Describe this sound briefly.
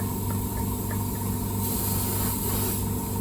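Airbrush spraying paint in passes.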